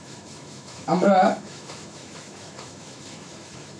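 A whiteboard eraser wiping marker off a whiteboard in quiet, repeated rubbing strokes.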